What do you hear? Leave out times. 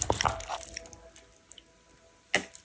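Handling knocks of the lunch box's lid and a plastic spoon.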